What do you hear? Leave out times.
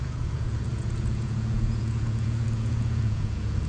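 Steady low mechanical hum from a motor.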